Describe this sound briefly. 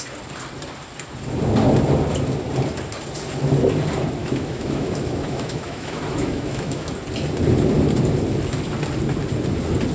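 Steady rain falling on leaves and the ground, with scattered drips.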